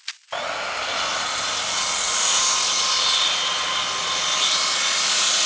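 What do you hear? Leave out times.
Chainsaw cutting wood, running steadily.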